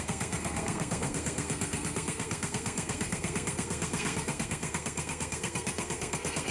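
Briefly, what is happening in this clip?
Rammer hydraulic rock breaker on a Komatsu PC210 excavator hammering rock, its chisel striking in a rapid, steady, even rhythm, with the excavator's diesel engine running underneath.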